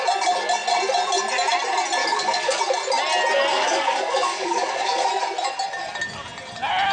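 Many bells on a moving flock of sheep jangling and clanking together, with sheep bleating over them, one louder bleat near the end.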